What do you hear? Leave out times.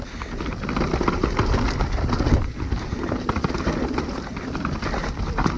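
Mountain bike riding fast down a dirt singletrack: tyres rolling over the dirt and the bike rattling and knocking over bumps, with heavy wind rumble on the microphone.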